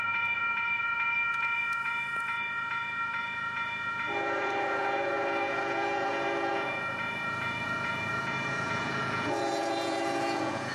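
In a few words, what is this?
train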